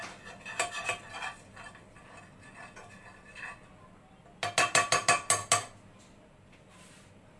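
Spatula scraping and knocking against a nonstick frying pan as butter is stirred round to melt. Just past halfway comes a quick run of about eight loud clinks in a second.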